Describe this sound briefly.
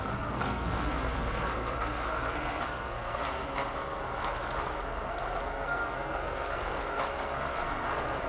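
Open freight wagons rolling slowly past while shunting, their wheels clicking over rail joints under a thin, steady squeal.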